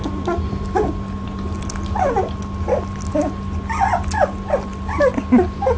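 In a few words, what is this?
puppy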